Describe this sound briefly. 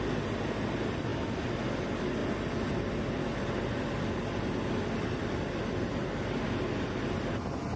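Loud steady roar of jet engines and ground-vehicle engines on an airfield ramp, with wind on the microphone.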